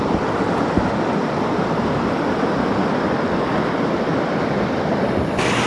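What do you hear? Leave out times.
Whitewater of a river rapid in high spring flood, rushing and splashing around the kayak running it, with wind on the microphone.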